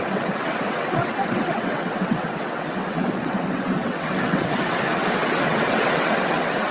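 Small waves washing onto the beach in a steady hiss, growing a little louder in the second half, with low rumbles of wind on the microphone.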